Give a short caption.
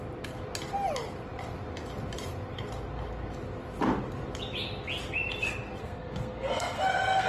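Chopsticks scraping fried rice out of a metal frying pan into a bowl.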